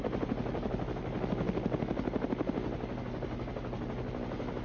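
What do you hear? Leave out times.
A rapid, even chopping pulse over a steady low drone, part of the show's produced outro track.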